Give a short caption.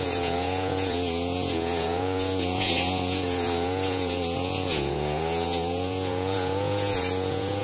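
Backpack brush cutter's two-stroke engine running at high revs. Its pitch repeatedly dips and recovers as the blade cuts through dense grass and ferns, with crackle from the cut growth.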